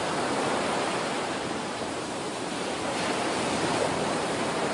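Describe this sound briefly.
Ocean waves breaking as surf: a steady, loud wash of rushing water.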